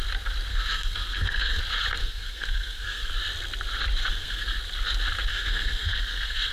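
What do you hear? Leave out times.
Electric mountain bike descending a dirt trail at speed: steady wind rumble on the mounted camera's microphone, with the bike rattling and clattering over the bumpy ground and sharp knocks from hits.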